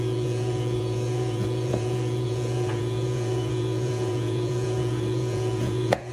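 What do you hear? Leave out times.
Electric juicer's motor running with a steady hum.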